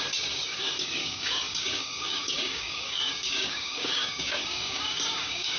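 A spatula stirring beans as they dry-roast in a metal wok, the beans rattling and scraping over the pan with frequent sharp clinks.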